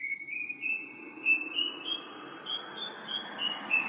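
A single high, pure whistled tone moving slowly in small steps, rising over the first two seconds and then stepping back down, like a slow whistled tune, over a faint hiss.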